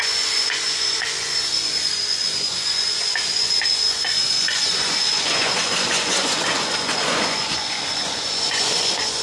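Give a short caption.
Sharp, irregular clicks of hand tools cutting on a bonsai's wooden trunk while it is trimmed to shape, over a steady high whine.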